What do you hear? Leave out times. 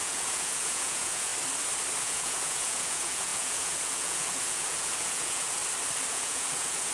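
Small wild mountain stream rushing and splashing steadily, an even, unbroken sound of flowing water.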